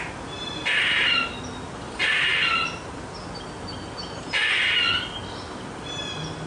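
Grey squirrel alarm calling: three harsh, drawn-out calls of about half a second each, spaced a second and a half to two seconds apart.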